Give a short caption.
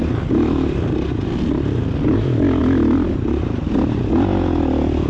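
GasGas dirt bike engine running under throttle on a dirt trail, its pitch rising and falling as the rider works the throttle.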